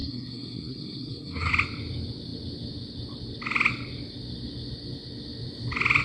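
A treefrog gives three short trilled calls, about two seconds apart, over a steady high-pitched drone.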